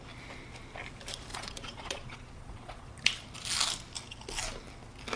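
Close-miked eating: faint mouth and chewing clicks, then a sharp bite into a curly fry a little past halfway, followed by a run of crunchy chews.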